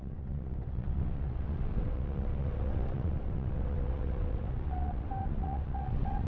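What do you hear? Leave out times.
A paragliding variometer beeping rapidly, its pitch rising and falling with the climb rate, the sign of flying in lift.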